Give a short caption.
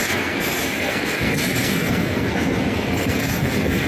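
Container freight train rolling past, its loaded wagons rumbling over the rails.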